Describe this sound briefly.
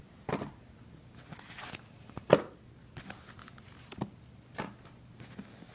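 Small paperback Archie comic digests being handled and shuffled: scattered taps, clicks and paper rustles.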